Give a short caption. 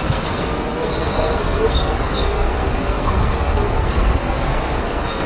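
Riverside ambience: small birds chirping here and there over a steady hiss and low rumble, with a faint constant high whine like an insect.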